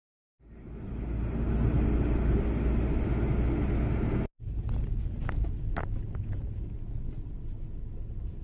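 Steady low rumble of a moving vehicle, heard from on board, with a few sharp clicks in the second half. The sound fades in just under half a second in and breaks off for a moment a little under halfway through.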